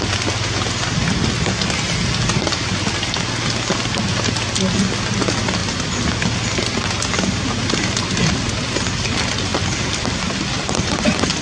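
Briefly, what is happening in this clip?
Rainwater falling on forest leaves: a soft even hiss with scattered sharp drip ticks.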